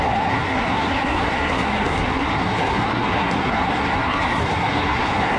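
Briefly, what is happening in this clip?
JR West 207 series electric train running at steady speed through a tunnel, heard from inside the cab: a constant roar of wheels on rail with a steady high whine running through it.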